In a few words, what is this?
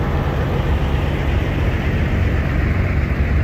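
truck engine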